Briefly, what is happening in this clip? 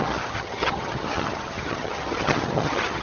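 Bow wave of a Mudhen 17 sailboat under sail, water rushing and splashing irregularly along the hull, with wind buffeting the microphone.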